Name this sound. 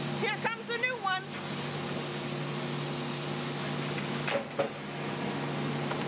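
molding machine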